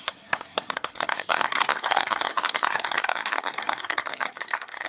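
A group of people applauding: many quick overlapping claps that start just after the opening, grow densest in the middle and thin out near the end.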